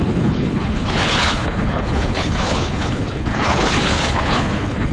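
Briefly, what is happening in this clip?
Wind rushing over a GoPro's microphone while skiing downhill, a loud steady rumble.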